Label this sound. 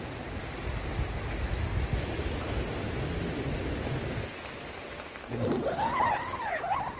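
rain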